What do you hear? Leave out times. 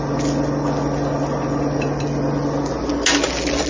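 Serving spoon scooping cooked rice from a rice cooker pot and setting it on a ceramic plate.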